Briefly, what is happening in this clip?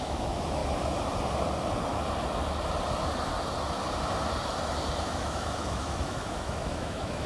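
Ocean surf breaking and washing up the shore.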